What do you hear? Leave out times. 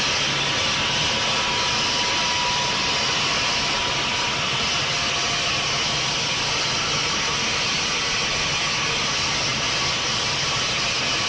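Bridge saw's large circular blade cutting through a row of granite blocks: a steady, loud, high-pitched grinding hiss with a faint steady whine and a low motor hum beneath.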